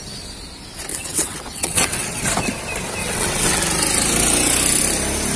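A road vehicle passing close by outdoors, its noise swelling over a couple of seconds to a peak near the end, with a few sharp clicks shortly before it.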